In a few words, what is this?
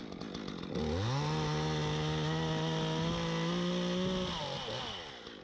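chainsaw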